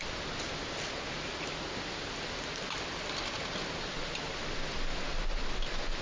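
Wood campfire crackling with a faint hiss and scattered sharp pops, the brightest about two and a half seconds in. A low rumble comes in during the second half.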